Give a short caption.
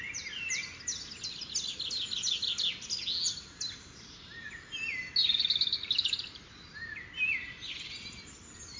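Several small birds chirping and calling, with repeated bursts of fast trills, over a steady low background noise.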